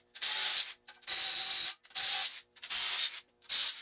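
Cordless DeWalt impact gun run in about five short bursts, each about half a second with a high whine, on a connecting-rod cap bolt of an aluminium 5.3 L LS V8 block. It is a used gun that works only some of the time.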